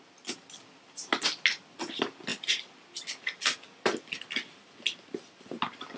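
Hands handling and working at opening a cardboard product box: irregular scrapes, taps and rustles of card, many short sounds one after another.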